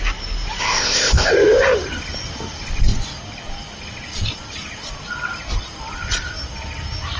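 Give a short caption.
Tropical forest ambience.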